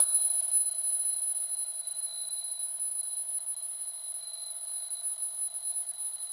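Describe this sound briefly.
Sevani mechanical alarm clock ticking quietly, with a few handling clicks.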